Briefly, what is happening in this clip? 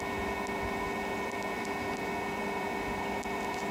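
Steady electrical-sounding hum with a few fixed tones over a soft hiss.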